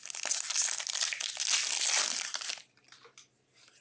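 Foil wrapper of an Upper Deck Trilogy hockey card pack crinkling in the hands as the pack is opened, for almost three seconds, then stops.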